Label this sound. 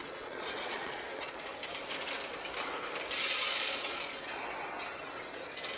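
train wheels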